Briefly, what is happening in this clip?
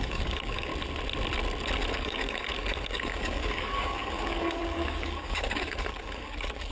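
Mountain bike rolling over a rough gravel and dirt track: continuous crunch of tyres on loose stones with dense small rattles and ticks from the bike, over a steady low rumble.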